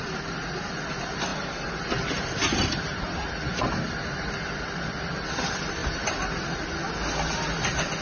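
Hot oil frying battered chicken strips in a deep pot with a steady sizzling hiss. A few light metallic clinks from the wire frying basket are heard, the loudest about two and a half seconds in.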